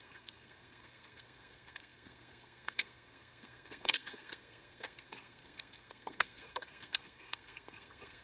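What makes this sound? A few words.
screwdriver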